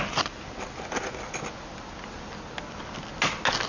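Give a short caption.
A claw hammer driving nails through vinyl J-channel into a wall.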